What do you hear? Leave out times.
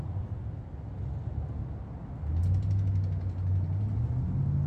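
Truck engine running.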